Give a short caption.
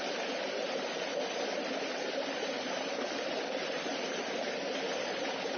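Small forest stream trickling over a rocky step into a pool: a steady, even rush of running water. A thin, steady high-pitched tone sits above it throughout.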